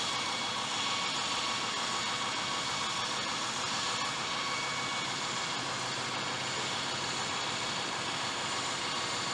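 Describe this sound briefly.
Concrete saw cutting through a reinforced concrete bell tower wall, a steady, unbroken whining drone with no change in pitch.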